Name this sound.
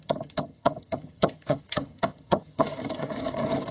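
mortar and pestle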